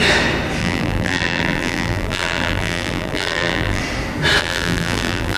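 A person breathing hard and fast, about one heavy breath a second, as after intense exercise.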